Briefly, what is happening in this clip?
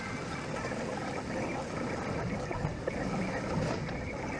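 Steady background noise of a ramen shop's kitchen, with a few sharp clicks of chopsticks and a spoon against a ceramic ramen bowl while someone eats.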